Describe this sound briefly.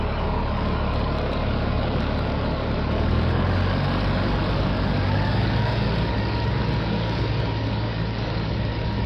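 New Holland compact tractor's diesel engine running while it pulls a rotary mower.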